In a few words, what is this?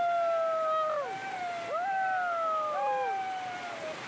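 human voice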